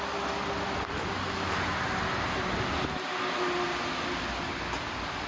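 A heavy diesel engine running steadily at idle, a constant low rumble with a steady hum.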